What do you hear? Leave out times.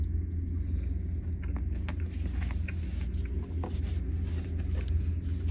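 A steady low background rumble, with faint scattered clicks and scrapes as hands move baked Hasselback potatoes around a paper plate.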